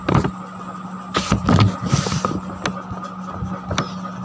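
Several light taps and clicks, a fingertip working a phone's touchscreen, over a steady low hum. There is a short hiss about two seconds in.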